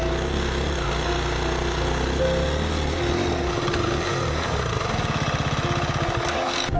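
Husqvarna FE 350 dual-sport motorcycle's single-cylinder four-stroke engine running on the trail, with the engine speed shifting up and down. The sound changes abruptly near the end.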